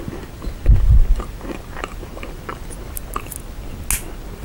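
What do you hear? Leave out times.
Close-miked chewing of chocolate snacks with the mouth closed: small crackles and two soft low thuds.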